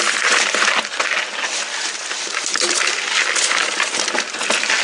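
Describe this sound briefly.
Mountain bike riding over rough granite rock and grit: a steady gritty crunch from the tyres with scattered sharp knocks and rattles from the bike.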